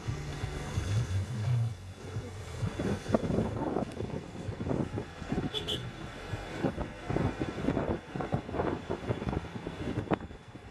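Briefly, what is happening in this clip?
Vehicle cabin noise on the move over a rough, potholed road: a steady engine and road rumble with frequent irregular knocks and rattles as the vehicle jolts.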